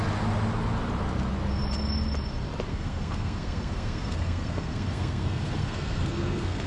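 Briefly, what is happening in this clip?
Road traffic.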